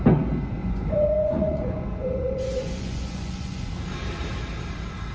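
New York City subway train standing at the platform over a low rumble: a knock, then a two-note falling chime, the signal that the doors are about to close. A steady air hiss starts suddenly just after the chime and keeps going.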